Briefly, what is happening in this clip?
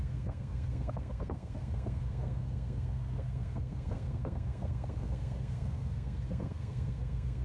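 A tug's engines running with a steady low drone. Wind buffets the microphone over the rush of water in the propeller wake.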